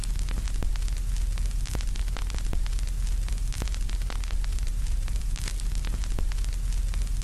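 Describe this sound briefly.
Crackling static over a steady deep hum.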